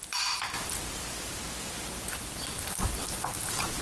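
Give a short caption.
Slotted metal spatula cutting through a baked zucchini and potato casserole in a glass baking dish.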